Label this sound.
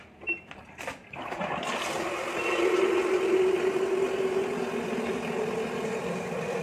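water tap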